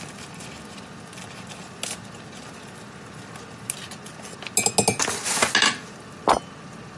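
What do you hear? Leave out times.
Plastic packaging crinkling as frozen berries are tipped from a bag into a glass blender jug.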